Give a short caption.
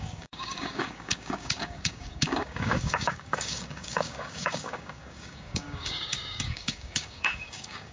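Stone roller knocking and crushing garlic cloves and ginger on a flat stone grinding slab (shil-nora), with irregular sharp clicks of stone on stone.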